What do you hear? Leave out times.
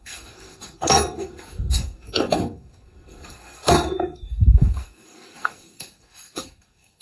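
Metal gas-hob pan supports being lifted off and set down on a worktop.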